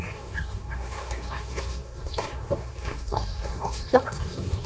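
A flock of chickens clucking in a coop: short, scattered calls from several birds.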